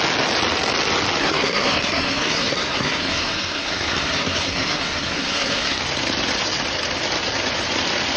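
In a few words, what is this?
rain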